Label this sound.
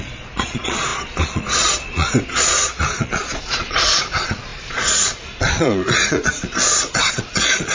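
cough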